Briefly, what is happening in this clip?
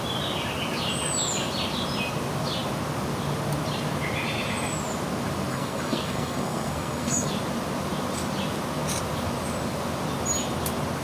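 Outdoor ambience: small birds chirping on and off, short high calls and a few brief arched whistles, over a steady background hiss and hum.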